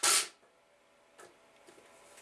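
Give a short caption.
Cordless drill-driver spinning a socket in short trigger bursts, backing off the 7/16-inch connecting-rod cap nuts on a Kohler KT17 crankshaft.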